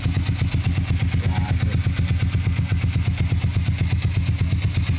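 Vperman 150 motorcycle's air-cooled single-cylinder engine idling steadily with an even, rapid putter, running again just after a top overhaul with a new piston kit.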